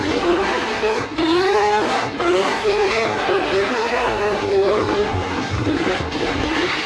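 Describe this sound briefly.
Supercharged V8 of an HSV E Series Clubsport held at high revs through a burnout, the rear tyres spinning and squealing.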